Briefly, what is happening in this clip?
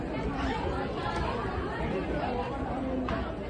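Crowd chatter: several people talking at once, with no one voice standing out.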